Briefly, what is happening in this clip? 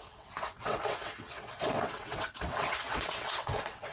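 A diamond painting canvas being rolled up by hand: irregular rustling with short, soft knocks as it is handled.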